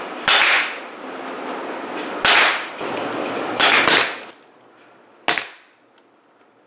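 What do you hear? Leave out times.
Pneumatic nailer firing about seven sharp shots, unevenly spaced, driving fasteners through a plywood drawer bottom into the frame.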